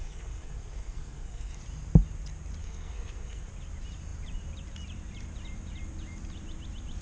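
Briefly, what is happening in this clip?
Steady wind rumble on the microphone.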